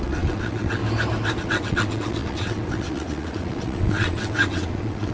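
A rubber eraser rubbed back and forth over a graphics card's gold edge-connector contacts in quick scratchy strokes, scrubbing off light oxidation.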